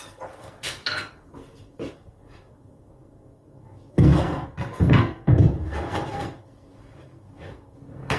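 Ceramic washbasin being set down onto a wooden vanity cabinet and shifted into position: a heavy knock about four seconds in, followed by a couple of seconds of knocking and scraping, with lighter knocks before it and one more near the end.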